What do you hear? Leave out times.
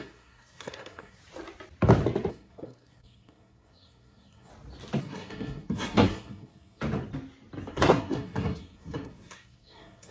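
Broom and long-handled dustpan knocking and scraping on concrete as spilled garbage is swept up and the tools are handled: irregular clatters and thuds.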